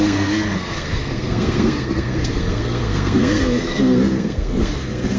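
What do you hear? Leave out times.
Yamaha YZ250 two-stroke dirt bike engine heard on board while riding, revving up and dropping back again and again with the throttle and gear changes.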